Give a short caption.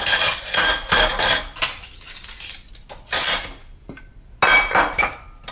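Dishes and cutlery being handled while washing up: irregular clinks and clatters of crockery and silverware knocking together, in bunches with short pauses between.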